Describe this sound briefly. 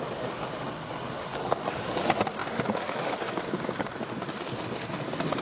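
Skateboard wheels rolling steadily over smooth plaza paving, with about six sharp clacks of the board on the ground at intervals as the skater pops and lands tricks.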